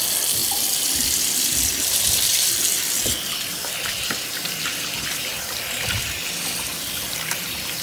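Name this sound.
water faucet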